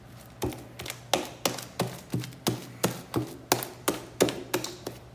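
Wet, sticky slaps of a hand patting and pressing shaving-foam slime against a glass tabletop, about three a second, starting about half a second in. The slime is being kneaded by hand to work in the activator while it is still setting.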